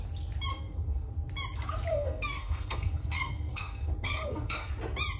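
Rubber duck toys squeaked again and again, roughly two short, high squeaks a second, over a steady low hum.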